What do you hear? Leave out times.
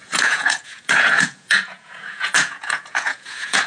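Tech Deck fingerboard clacking on a wooden table and a toy bench as it is flipped, landed and ground.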